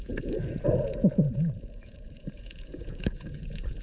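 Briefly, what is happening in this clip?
Muffled underwater sound of water gurgling and bubbling around a waterproof action camera, with scattered small knocks.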